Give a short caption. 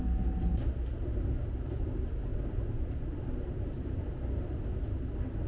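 Steady low rumble of an ITX-MAUM electric train running, heard from inside the passenger cabin.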